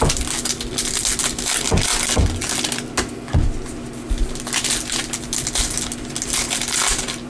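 Trading-card pack wrappers crinkling and tearing as packs are ripped open, with cards handled and several sharp taps mixed in.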